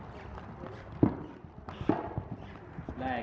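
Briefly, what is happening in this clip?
A horse cantering on soft sand arena footing, its hoofbeats dull thuds, with voices in the background.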